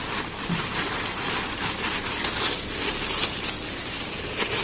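Clear plastic bag crinkling and rustling in irregular bursts as a pair of binoculars is worked out of it by hand.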